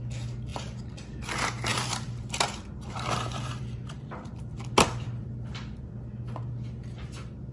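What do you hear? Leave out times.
Rustling of the paper sleeve in a box of Chessmen butter cookies as crisp cookies are pulled out and laid on soft custard in a dish, with scattered light clicks.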